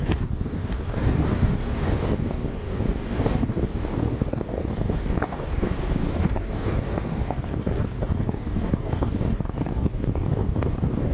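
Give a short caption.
Adventure motorcycle riding over a rough gravel trail: its engine runs under heavy wind buffeting on the microphone, with occasional knocks from the rocky surface.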